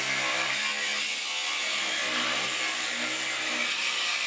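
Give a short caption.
Angle grinder with a cutting disc slicing through a clamped metal bar: a steady high grinding hiss over the motor's hum as the disc is worked back and forth along the cut.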